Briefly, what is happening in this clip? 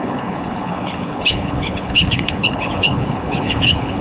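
Outdoor ambience of insects and birds: a steady high insect buzz.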